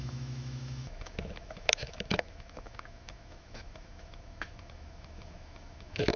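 The last acoustic guitar chord ringing out faintly, cut off about half a second in. After that, faint scattered clicks and taps, a few of them sharper.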